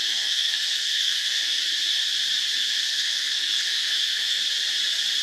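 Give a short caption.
A steady, high-pitched chorus of insects, an even drone that does not change.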